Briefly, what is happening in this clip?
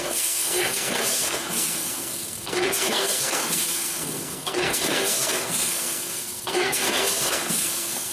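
Snack packing machine's vibratory feeders and multihead weigher running, with puffed grain granules hissing and rattling through the feed pans over a steady low mechanical hum.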